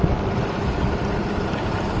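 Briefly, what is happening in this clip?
Small boat's outboard motor running at a steady pitch.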